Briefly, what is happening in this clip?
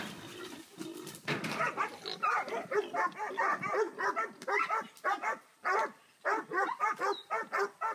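Hog dogs baying a hog.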